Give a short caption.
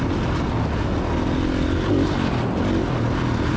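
Dirt bike engine running steadily under load as the bike rides a rocky desert trail.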